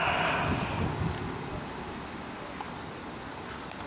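Insects chirping in a steady chorus. A rush of noise on the microphone fades out over the first second, and there is one sharp click near the end.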